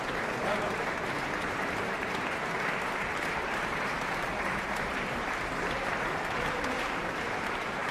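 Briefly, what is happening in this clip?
Concert hall audience applauding steadily, many hands clapping at once.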